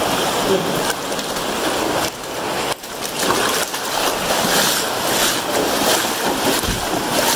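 Shallow river water splashing and washing around the legs of hikers wading through it, a steady noisy rush.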